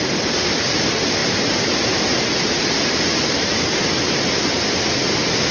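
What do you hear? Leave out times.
Steady, unbroken rush of fast-flowing river water.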